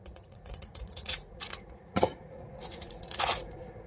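Rustling and clicking as a tube of vanilla beans and its packaging are handled and pulled open, with a few sharper clicks spread through.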